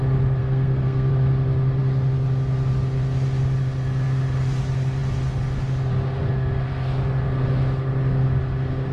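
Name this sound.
boat engine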